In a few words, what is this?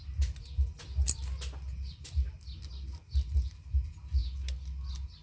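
birds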